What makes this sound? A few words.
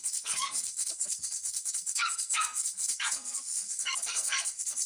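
dog and maracas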